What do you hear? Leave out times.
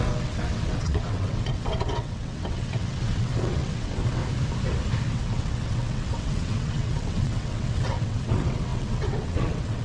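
Food sizzling in a pan while being stirred, with short clicks and scrapes of the utensil, over a steady low hum.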